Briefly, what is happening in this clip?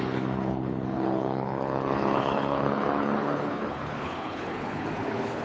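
Road traffic passing close by.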